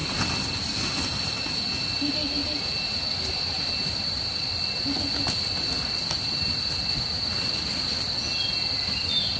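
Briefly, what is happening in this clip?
A steady, high-pitched insect chorus drones without a break. A few sharp clicks and knocks sound over it.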